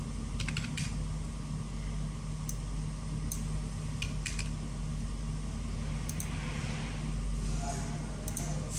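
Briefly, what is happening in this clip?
Computer mouse clicking at irregular intervals, some as quick double-clicks, over a steady low electrical hum.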